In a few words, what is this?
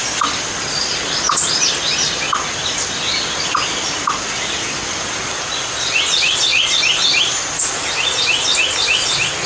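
chipmunk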